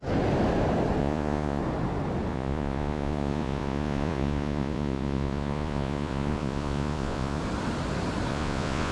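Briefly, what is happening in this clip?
Heavy surf breaking and washing up a sandy beach, a steady roar of wave noise.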